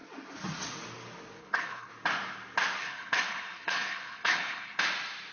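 Renault Scenic's 1.6-litre 16-valve four-cylinder petrol engine (K4M) running with a low steady hum. From about one and a half seconds in, a sharp tick that rings on repeats about twice a second and is louder than the engine.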